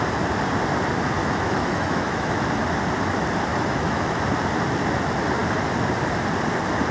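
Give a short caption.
Fast mountain stream rushing over rocks in whitewater: a steady, unbroken rush of water.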